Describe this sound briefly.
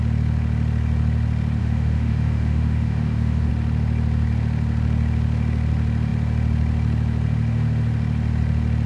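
Engine of heavy work-site machinery running steadily, a low, even hum with no revving.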